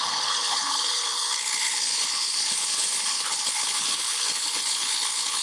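Motor-driven abrasive grinding wheel of a saw-sharpening machine spinning while a diamond tile-cutting disc is held against it: a steady grinding hiss over the motor's hum. The wheel is being trued to even out high spots so it spins level.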